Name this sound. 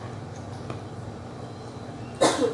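cough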